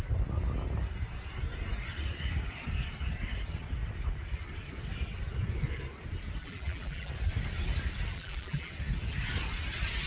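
Insects chirping in rapid, regular pulses over a steady low rumble. Near the end, the approaching Cirrus SF50 Vision Jet's Williams FJ33 turbofan begins to come up faintly.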